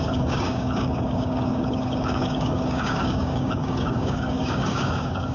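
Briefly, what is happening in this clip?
Cabin noise of a NABI 45C-LFW articulated transit bus under way, with its Cummins Westport ISL G natural-gas engine and Allison B400R automatic transmission running steadily.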